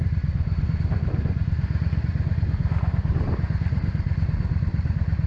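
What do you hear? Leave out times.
Yamaha XVS 650 Drag Star Classic's V-twin engine running steadily under way, with a few short knocks and clatter scattered through.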